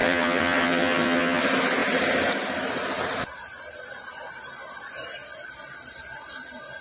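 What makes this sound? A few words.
machine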